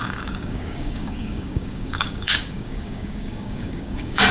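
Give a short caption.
Steel spoon clinking and tapping against bowls while boiled chickpeas are spooned into mashed potato.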